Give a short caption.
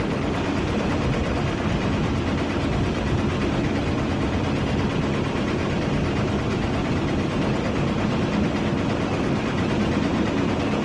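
A steady, fast mechanical rattle over a low drone, like a diesel engine running close by; it holds at one level throughout.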